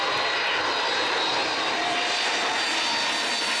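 Boeing 757 airliner's twin jet engines on low landing approach: a loud, steady rush of engine noise with a thin high whine.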